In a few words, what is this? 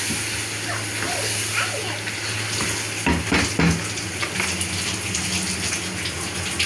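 frying food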